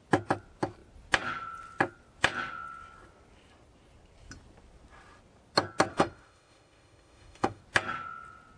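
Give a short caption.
Hammer striking chainsaw-chain rivets on an anvil, peening them over to join an added drive link: sharp metallic taps in bursts of a few strikes with pauses between, many leaving a short ring.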